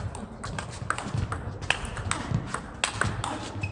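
Table tennis rally: the plastic ball clicking off the rackets and the table in quick, uneven succession, with players' footsteps shuffling on the court floor underneath.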